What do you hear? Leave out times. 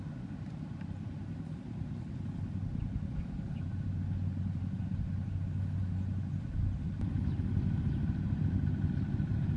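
Several Kubota two-wheel walking tractors pulling loaded trailers, their single-cylinder diesel engines chugging steadily and growing louder as they come closer.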